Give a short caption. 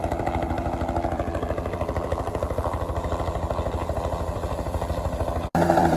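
Helicopter flying low overhead, its rotor blades beating in a rapid, steady chop.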